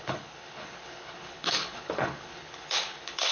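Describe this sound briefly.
Thin sheet of clear sugar glass cracking in a metal baking sheet as the pan is twisted and the candy pressed to release it: about six sharp separate cracks and snaps.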